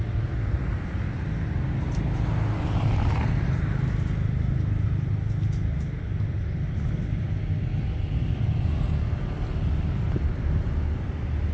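Steady low background rumble, with a broad swell that rises and fades about two and a half seconds in.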